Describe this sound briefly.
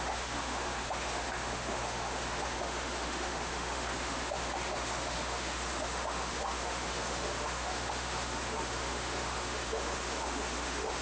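Steady trickle of water in a goldfish tub, over a low steady hum.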